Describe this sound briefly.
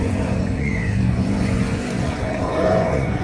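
Jet airliner approaching overhead: a steady low hum.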